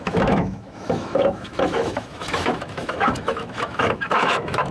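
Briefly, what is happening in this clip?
Plastic grille of a 2011 Chevy Silverado knocking and scraping against the truck's front end as it is pushed into place to line up its bottom mounting tabs: irregular clicks, knocks and rubs.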